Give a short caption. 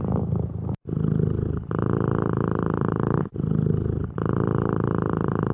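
Domestic cat purring steadily close up, the purr pulsing with its breathing.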